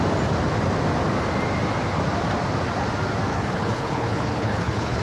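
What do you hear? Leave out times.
Steady beach ambience: a constant wash of surf and wind, with no distinct events.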